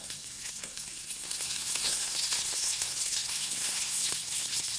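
Semolina-coated Bombay duck (bombil) fillets sizzling as they shallow-fry in hot oil in a pan. The sizzle grows louder about one and a half seconds in.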